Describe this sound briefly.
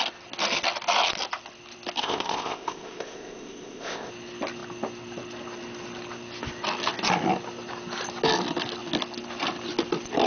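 Maremma sheepdog puppy eating: a busy run of irregular clicks and metallic clinks.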